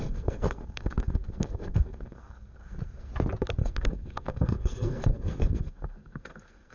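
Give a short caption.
Handling noise from a handheld camera being moved and set back down.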